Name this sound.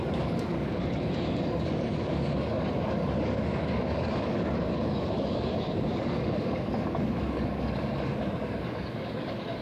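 freight train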